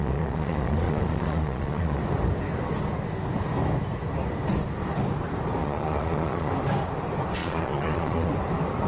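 Cabin noise of an MTR East Rail line R-train, a Hyundai Rotem electric multiple unit, running at speed: a steady rumble of wheels on rail, with a brief hiss about six and a half seconds in.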